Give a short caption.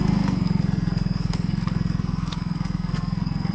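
A small engine running steadily.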